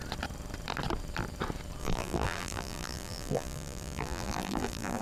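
Close handling noise: irregular clicks and rustles, one sharper knock about two seconds in, over a steady background noise.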